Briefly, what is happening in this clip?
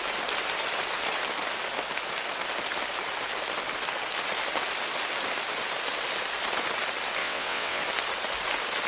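Heavy rain falling on rainforest foliage: a steady, even patter of drops hitting leaves close by, with more rain on the canopy behind.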